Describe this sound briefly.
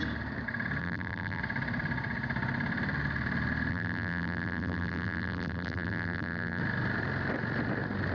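Motorcycle riding along a road, its engine running steadily under wind and road noise, with a steady high whine throughout.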